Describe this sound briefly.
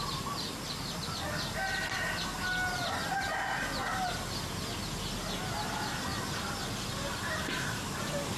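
Domestic chickens calling.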